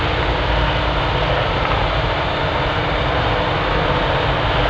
old elevator, naples. via della quercia
Naples, Italy